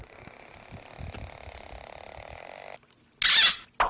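Close rubbing and rustling of hands handling a rubber orca toy for about three seconds, cutting off suddenly; then two short, loud noises about half a second apart near the end.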